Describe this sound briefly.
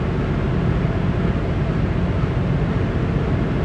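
Steady low rumble of a cargo ship's running machinery, an even drone with a faint hum and no change in level.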